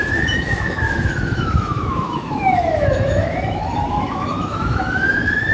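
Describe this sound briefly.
A siren wailing.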